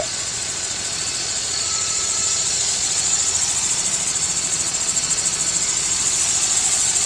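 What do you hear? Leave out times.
Steady engine and rotor noise inside a small helicopter's cabin.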